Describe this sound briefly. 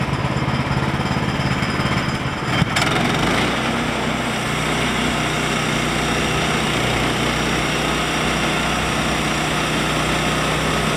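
Woodland Mills HM122 portable band sawmill running, its gas engine driving the band blade at a steady pitch.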